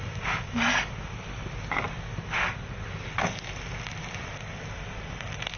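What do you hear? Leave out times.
Aloo paratha cooking on a tawa: a few short scrapes and taps as a spatula presses it and it is turned over.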